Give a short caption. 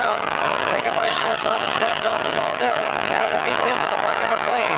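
Arena crowd at a live ice hockey game: many voices shouting and cheering at once, steady throughout, with occasional knocks of stick and puck.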